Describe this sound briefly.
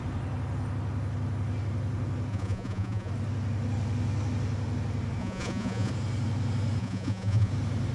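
Japan Coast Guard patrol vessel's engines running at speed as a steady low drone that grows louder as the ship approaches.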